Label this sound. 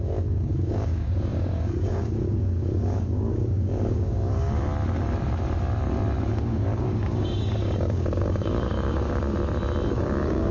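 motorcycle engine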